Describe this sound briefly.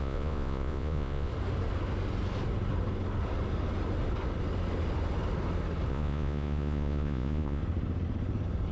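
Motorcycle engine running steadily at cruising speed, with an even low hum under road noise.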